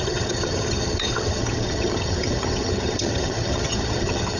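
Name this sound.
hot pot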